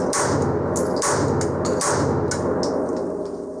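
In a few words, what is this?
gunshot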